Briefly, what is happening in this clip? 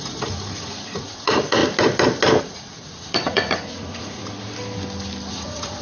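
Prawns with onion and curry leaves sizzling in a nonstick wok as they are stirred with a wooden spatula, the spatula knocking and scraping on the pan.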